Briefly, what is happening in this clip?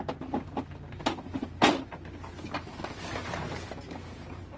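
Hands handling the plastic casing of an Epson L360 inkjet printer: a string of plastic clicks and knocks with some scraping.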